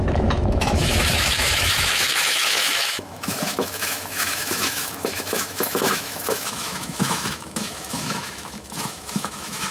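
A plastic-gloved hand tossing and squeezing blanched butterbur greens in seasoning in a stainless steel mixing bowl: wet squishing and rustling with scattered light clicks against the bowl. About a second in, a loud hissing rush lasts nearly two seconds before the mixing sounds take over.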